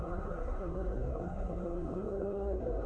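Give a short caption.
Rotax 125 Max Evo single-cylinder two-stroke kart engine at full throttle.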